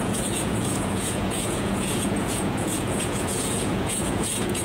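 Soft, irregular scratchy strokes of a pastry brush rubbing ghee over the inside of a nonstick cake pan to grease it, faint, with a few louder strokes near the end.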